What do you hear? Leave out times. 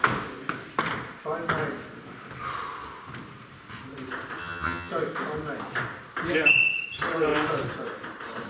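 Table tennis rallies: the celluloid-type plastic ball clicking off rubber-faced bats and the table top in quick runs of sharp pings, broken by short pauses between points.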